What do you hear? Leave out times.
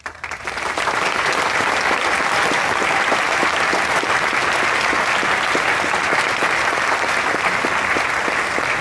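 Audience applauding.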